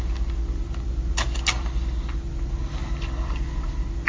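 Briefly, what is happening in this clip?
Mouth clicks and smacks close to a phone's microphone, a few sharp ones scattered through, over a steady low room hum.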